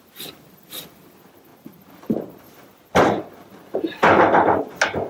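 Wood-framed corrugated metal shower wall panel knocked and scraped into place against the shower base and adjoining walls. There are a few faint ticks, then a thump about three seconds in and a run of knocks and scraping a second later.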